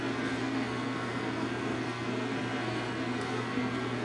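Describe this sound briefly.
A steady electric hum from a kitchen appliance's motor or fan, with a few sharp clinks of utensils against pots or dishes.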